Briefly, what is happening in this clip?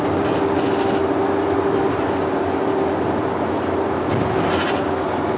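Double-decker bus heard from inside while driving: a steady running rumble with a low hum and a few brief rattles.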